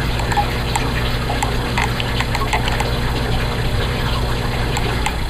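A steady low hum with scattered faint clicks and ticks, irregularly spaced.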